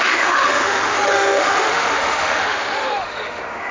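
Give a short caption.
Several farm tractors' diesel engines running under load as they pull harrows through dry soil, with people's voices heard over them at times.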